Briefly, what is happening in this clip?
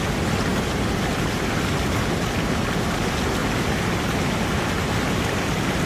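Heavy rain falling steadily, an even, unbroken hiss of a tropical downpour on ground and standing water.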